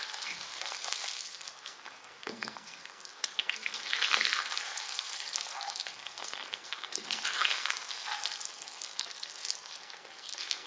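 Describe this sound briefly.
Spaghetti in tomato sauce sizzling in a hot pan as it is tossed and mixed with two wooden spoons, with wet stirring noises and frequent light knocks of the spoons against the pan.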